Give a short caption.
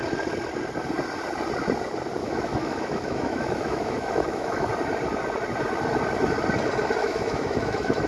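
Yanmar 829 hp marine diesel engine of an express riverboat running hard at speed, a steady roar mixed with the rush of its wake.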